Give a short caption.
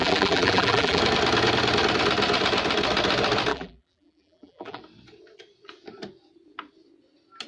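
Small electric sewing machine stitching.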